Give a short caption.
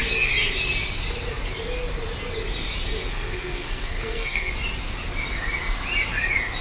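Dawn chorus: many songbirds singing at once in overlapping phrases, with a lower wavering call beneath them, over a steady low background rumble.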